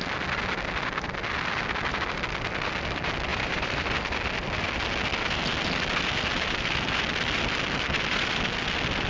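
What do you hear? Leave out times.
Wind buffeting the microphone of a camera on a moving mountain bike, over the crackle and rattle of the tyres rolling on a gravel dirt track.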